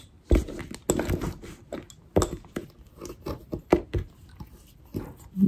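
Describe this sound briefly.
Lace bobbins clicking and knocking against each other as pairs are handled and crossed in bobbin lacemaking: light, irregular clicks, a few of them louder.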